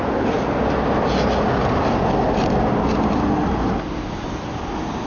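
Soft scraping and rustling of gloved hands working a wooden shim in under the bottom of a wooden roof-window frame, with a few light clicks and a sharper knock near the end.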